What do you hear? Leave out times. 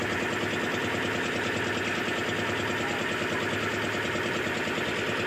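Small motorboat's engine running steadily at an even pitch, with no change in speed.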